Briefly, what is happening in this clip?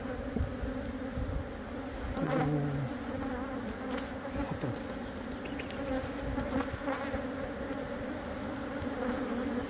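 A colony of Korean native honeybees (Asian honeybees) buzzing over exposed comb in an opened box hive, a steady, dense hum.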